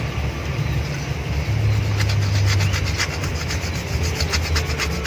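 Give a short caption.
A pencil scratching back and forth over paper pressed on the stamped engine number, taking a rubbing of it.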